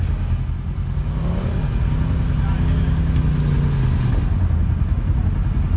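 Kawasaki KRX side-by-side's parallel-twin engine running on a trail ride, its note climbing about one and a half seconds in, holding, then dropping back near the end.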